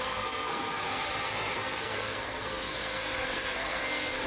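Radio-controlled 3D aerobatic helicopter flying low, its rotor and motor making a steady high whine that shifts slightly in pitch as it manoeuvres.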